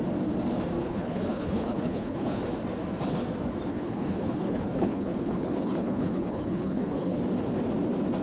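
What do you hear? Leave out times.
MBTA Red Line subway car running through a tunnel, heard from inside the car: a steady rumble of wheels on rail, with a few faint clicks.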